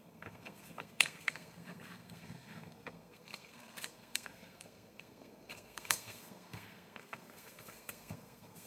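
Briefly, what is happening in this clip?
A sheet of lined notebook paper being folded and creased by hand: faint rustling with scattered short crackles.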